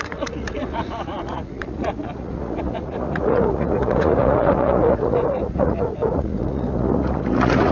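Wind buffeting the microphone, a low rumble throughout, with laughter at the start and muffled voices in the middle.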